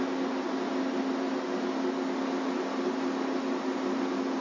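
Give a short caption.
Compressed-air paint spray gun hissing as it sprays the trim, the spray stopping and starting several times, over a steady low hum.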